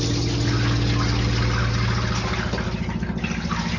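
Chicken broth poured from a metal pot through a fine mesh strainer into a stainless steel bowl, splashing and trickling steadily. It eases briefly about three seconds in.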